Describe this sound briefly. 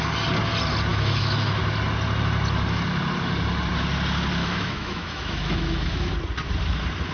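Farm tractor's diesel engine running under load as the front-loader works the dirt.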